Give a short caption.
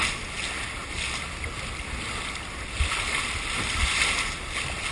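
Water rushing along a sailboat's hull as it sails through waves.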